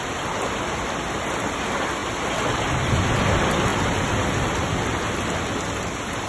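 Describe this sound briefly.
Heavy rain pouring down on trees, leaves and grass.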